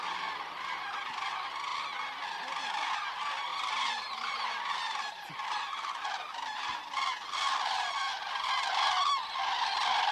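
A flock of common cranes trumpeting in flight: many birds calling at once in a continuous chorus, louder in the last couple of seconds.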